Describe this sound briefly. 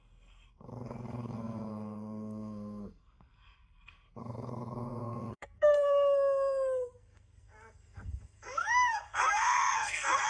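Dogs vocalizing.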